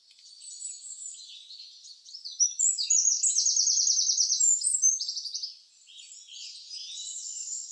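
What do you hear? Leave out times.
Songbird singing.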